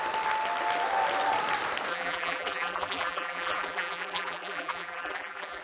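Concert audience applauding, a dense, steady patter of clapping that slowly dies down; the band starts playing just at the very end.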